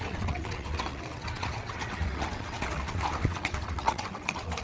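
Hooves of many walking horses clip-clopping on a dirt street, a dense, irregular stream of overlapping hoof falls.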